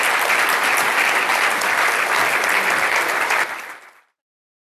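Audience applauding, many hands clapping together; the applause fades out about four seconds in.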